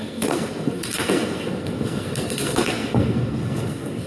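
Several sharp slaps and thuds at uneven intervals from a group of wushu long fist performers moving in unison: hand strikes, foot stamps and snapping uniforms on a carpeted competition floor.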